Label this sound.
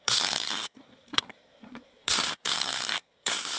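welder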